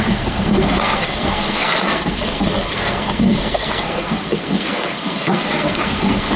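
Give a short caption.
Small waves lapping against the shore.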